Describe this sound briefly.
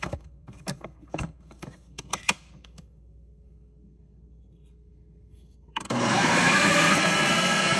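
Ninja Professional Kitchen System motor base driving the dough blade through flour, oil and salt in the processor bowl.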